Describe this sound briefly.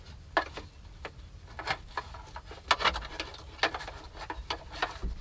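Hard plastic console and trim pieces and wiring being handled and worked into place.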